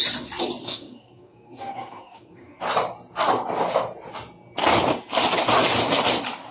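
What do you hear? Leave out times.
Hands being washed with water: irregular splashing and rubbing in several short spells.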